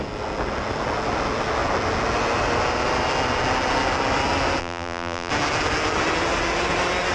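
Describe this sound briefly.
Suzuki RM125's two-stroke single-cylinder engine pulling hard under way, its pitch climbing again and again as it revs out through the gears, with wind noise over the helmet microphone.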